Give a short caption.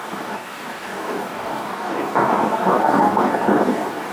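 Thunder rumbling with rain falling.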